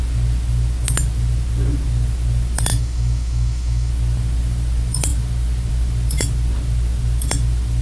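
Five sharp computer mouse clicks spread unevenly over several seconds, over a steady low electrical hum.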